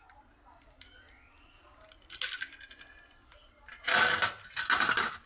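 Glassware clinking against a steel serving tray: a light click, then two sharp clinks about a second apart near the end.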